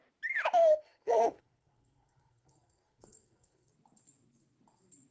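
A baby's squealing laugh, two short bursts in the first second and a half, the first falling sharply in pitch. Then faint light jingling and soft ticks as a small dog spins chasing its tail.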